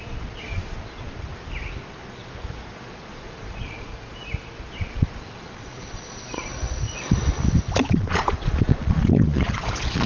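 Wind rumbling on the microphone with a small bird giving short chirps every second or so. About seven seconds in, louder knocks, thumps and rustles from the camera being handled and swung around take over.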